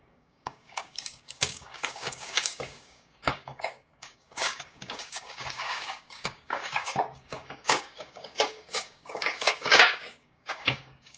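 Packaging of Upper Deck O-Pee-Chee Platinum hockey card boxes being handled and torn open: irregular crinkling, rustling and snapping of wrap, cardboard and foil packs.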